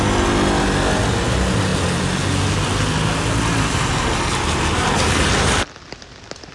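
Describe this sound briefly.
Heard from inside a moving bus in rain: engine and road noise whose pitch rises and falls as it drives.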